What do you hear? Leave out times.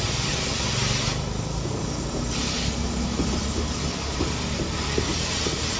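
Passenger train carriages rolling past on steel rails as the train pulls out. Their steel wheels give a steady rushing rumble with a high hiss that comes and goes.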